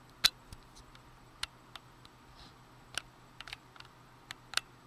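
Sharp, irregular clicks, about seven in five seconds, the loudest about half a second in, over a faint low steady hum.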